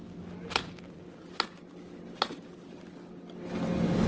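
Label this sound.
knocks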